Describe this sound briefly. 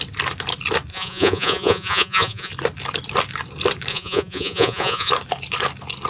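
Close-miked ASMR chewing of spicy sauced shellfish: a dense run of quick mouth clicks and smacks.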